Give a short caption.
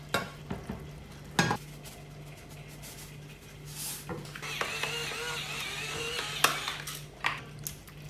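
Diced courgette sizzling in olive oil in a frying pan, with knocks as garlic is pushed off a cutting board with a knife.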